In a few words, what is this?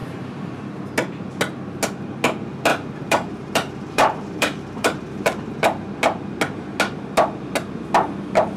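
billhook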